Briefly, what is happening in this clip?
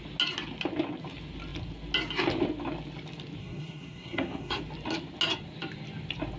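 Utensil stirring a pan of simmering coconut-milk chicken curry.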